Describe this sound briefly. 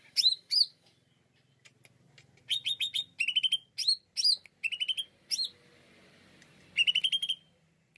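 Caged male greater green leafbird (cucak ijo) singing: short, clear, upslurred whistled notes in quick groups of two to four, repeated with brief pauses.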